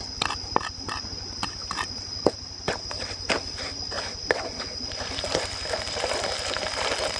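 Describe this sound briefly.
Fish frying in oil in a steel wok over a wood fire, sizzling, while a wooden spatula scrapes and taps against the wok in irregular clicks.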